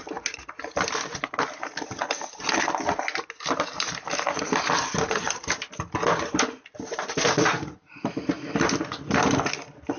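Handling noise: cardboard box rustling and scraping, with irregular plastic knocks and clunks as a cordless drill and a battery charger are lifted out and set down on a wooden bench.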